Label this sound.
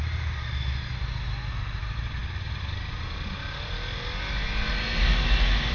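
motorcycle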